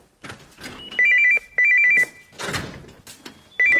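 Landline telephone ringing: a high trilling ring in pairs of short bursts, about a second in, then again near the end. A soft rustle comes between the rings.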